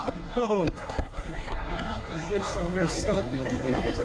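Several young men's voices talking and calling out over one another in a loud, unintelligible jumble of chatter.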